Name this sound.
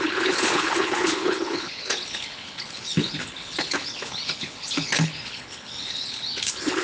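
dog paws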